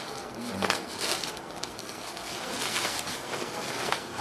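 Plastic bubble wrap rustling and crinkling as it is handled, with louder crinkles about a second in and again around three seconds.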